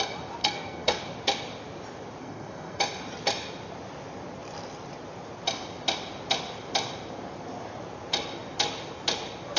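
Hammer blows on a building site, heard inside with some echo: fourteen sharp strikes in groups of four, two, four and four, about two a second. A steady background hiss runs under them.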